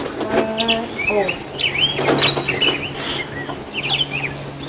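Small songbirds chirping again and again, quick notes that sweep up and down, with a few soft clicks and knocks between them.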